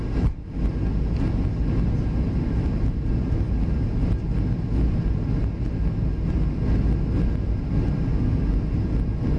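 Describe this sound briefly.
Cabin noise inside a Boeing 737 airliner on its approach to land.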